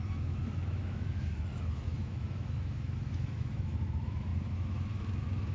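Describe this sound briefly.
Auto-rickshaw's small engine running with a steady low drone while riding in dense motorbike traffic.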